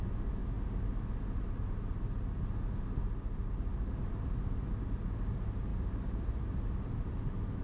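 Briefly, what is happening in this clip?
Mercedes 190D's 2.5-litre five-cylinder OM602 turbodiesel running steadily at cruising speed, heard from inside the cabin with tyre and road noise underneath.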